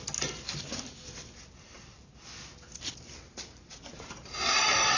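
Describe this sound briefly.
Scattered light clicks and taps of a screwdriver working the screws on a Johnson 9.5 HP outboard's gearcase.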